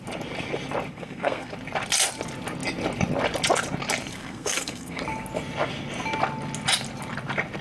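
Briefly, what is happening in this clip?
A person eating chewy cold noodles.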